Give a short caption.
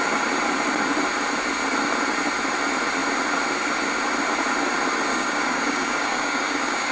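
Homemade Tesla-style coil running steadily while charging a 12-volt battery: a loud, unbroken static hiss with a buzz and several steady tones laid through it.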